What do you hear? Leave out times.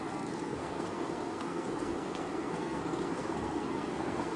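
Fingers mixing rice on a plate, with faint scattered soft clicks, over a steady rushing background noise.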